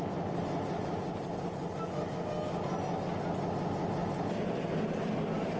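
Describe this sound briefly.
EMD SW1500 switcher locomotive's 12-cylinder diesel engine running, heard from on board as a steady, loud drone, with the train rolling on the rails beneath.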